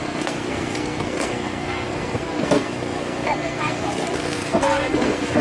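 Outdoor ambience of distant voices talking over a steady low hum. A few short knocks are heard, the sharpest about two and a half seconds in.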